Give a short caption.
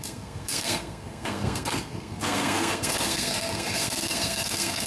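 Electric arc welding on a motorcycle exhaust pipe.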